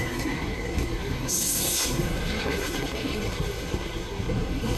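Passenger coaches of an Indian Railways express train rolling past on the adjacent track: a steady rumble of wheels on rail, broken about one and a half seconds in by a loud, high-pitched screech of half a second, typical of wheel squeal.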